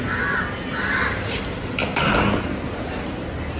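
Crows cawing: two faint calls in the first second or so, then one louder, harsh caw about two seconds in.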